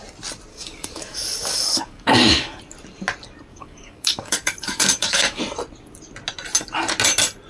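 Fork and spoon clicking and scraping on metal plates during a meal, in clusters of short clicks, with eating sounds of soup and food and one louder noisy sound a little over two seconds in.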